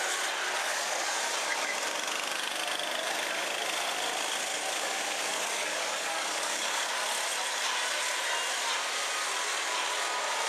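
Go-kart engines running at speed around the track, a steady sound with no pauses and a pitch that shifts slightly.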